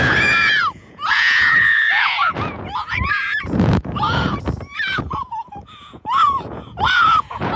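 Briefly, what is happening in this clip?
Two young women screaming and laughing on a reverse-bungee slingshot ride while it flings them through the air: long, high, wavering screams broken by short gasps and laughs.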